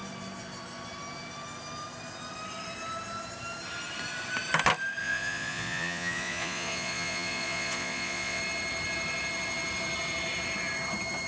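Haas TL-1 CNC lathe spindle whining as it turns brass bar stock. The whine climbs in pitch for a few seconds as the spindle speeds up, then holds steady, with a hiss over the middle part and one sharp click about four and a half seconds in.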